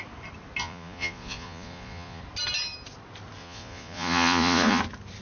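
Sharp metallic clicks and ticks from hands working at the wheel hub, then a ringing clink of metal parts about two and a half seconds in. Near the end comes a brief, louder scraping rush as a car wheel and tire is grabbed and shifted on the pavement.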